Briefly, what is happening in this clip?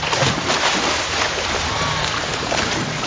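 Emperor penguins sliding on their bellies over ice and snow, a rough, scratchy hiss with many short scrapes.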